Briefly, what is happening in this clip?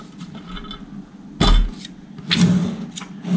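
Handling noise as a UPS's pack of two lead-acid batteries is slid out of the unit and set down: a string of knocks and clicks of plastic battery cases and metal.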